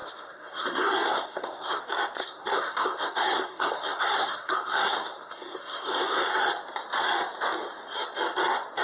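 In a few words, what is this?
drawknife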